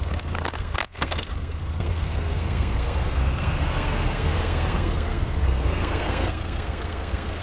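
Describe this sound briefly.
Steady low rumble, like a vehicle engine or wind on the microphone.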